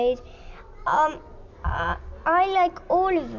Tiles display with 3/4L